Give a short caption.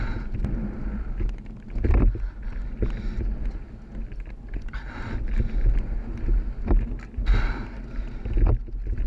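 Mountain bike descending a dry dirt trail at speed: a steady low rumble of tyres on loose dirt and wind across the microphone, broken by frequent irregular knocks and rattles of the bike's frame and chain over bumps.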